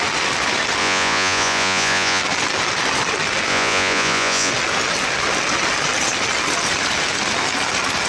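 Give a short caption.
Steady heavy rain falling on wet pavement, an even hiss with scattered drip ticks.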